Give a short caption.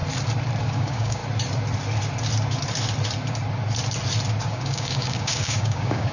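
Plastic noodle packaging crinkling and crackling as bundles of dried udong noodles are cut out with kitchen scissors and unwrapped, in many short sharp snaps and rustles. A steady low hum runs underneath.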